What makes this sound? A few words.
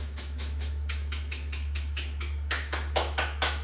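tapping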